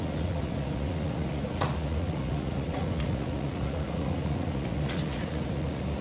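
A steady low machine hum in the room, under a few light clicks and taps of plastic chainsaw housing and handle parts being handled and fitted; the sharpest click comes a little over one and a half seconds in.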